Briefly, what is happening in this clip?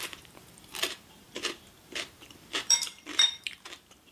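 Chopsticks clicking and clinking against ceramic plates and a bowl in irregular sharp taps, a few ringing briefly.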